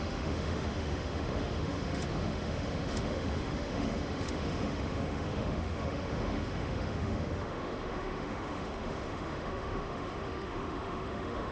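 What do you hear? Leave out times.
Steady rumbling noise of a railway station, with train sounds.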